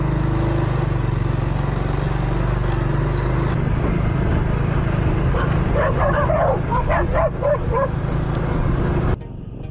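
A dog barks in a quick run of short, high barks and yips for about two seconds, a little past the middle, over a loud, steady vehicle engine running. The engine sound cuts off abruptly near the end.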